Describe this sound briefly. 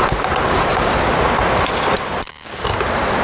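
Footsteps rustling through dry grass and leaves, with scattered light crunches and clicks.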